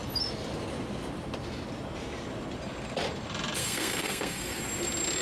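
Last hopper wagons of a slow freight train rolling past, the wheels rumbling on the rails with two sharp clanks a little past halfway.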